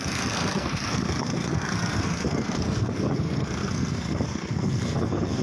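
Wind buffeting the microphone, an irregular gusty rumble.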